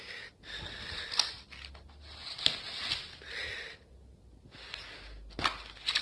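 Sheets of paper being handled, rustling faintly in several bursts with a few sharp crackles.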